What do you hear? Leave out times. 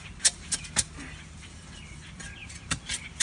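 Hand digging tool striking soil and roots in irregular, sharp knocks, about nine in all, while roots are dug out by hand.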